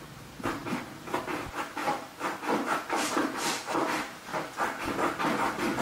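Sheet vinyl flooring being cut and worked in along the base of a wall: a faint, irregular run of short scratchy rubbing strokes.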